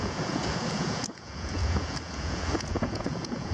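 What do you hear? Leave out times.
Wind buffeting the microphone over the rushing hiss of foaming wash and swell breaking along a moving ferry's hull in rough sea.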